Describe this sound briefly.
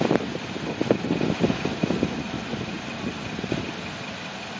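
A steady low hum from a small motor or fan runs throughout.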